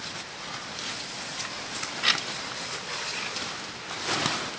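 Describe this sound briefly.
Rustling and handling noise of a tent vestibule's polyester Oxford fabric being pulled out and unfolded.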